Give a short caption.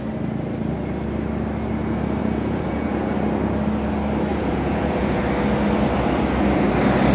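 Road traffic.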